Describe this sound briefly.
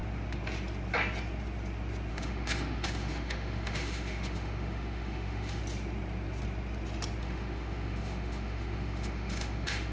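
Tarot cards being drawn from a deck and laid down on a wooden desk: scattered short clicks and soft slaps over a steady low hum.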